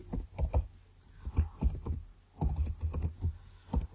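Typing on a computer keyboard: a quick, irregular run of key clicks as a short phrase is typed.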